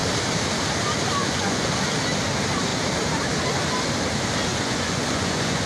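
Floodwater rushing over a submerged river crossing, a steady, even noise of flowing water, with faint voices in the background.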